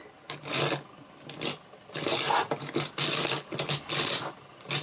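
Makeup brushes clattering and clicking against each other and their holder as they are sorted through, in a string of irregular rattles from about half a second in.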